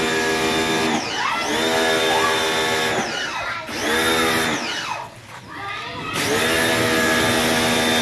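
Electric pressure washer motor running with a steady whine. It winds down and picks back up about four times as the spray gun trigger is let go and squeezed, the longest pause coming about five seconds in.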